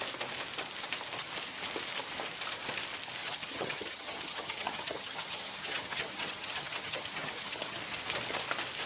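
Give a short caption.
Hail and rain pelting a truck: a steady, dense hiss of rain with many sharp clicks and taps of hailstones striking the vehicle's body and the tarp over its windshield.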